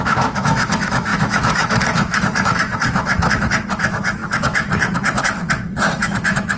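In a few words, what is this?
lottery ticket scratching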